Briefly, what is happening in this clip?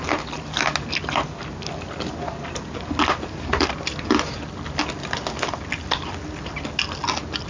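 Close-miked eating sounds of fried tilapia, sisig and rice eaten by hand: chewing and biting with irregular sharp crunches throughout.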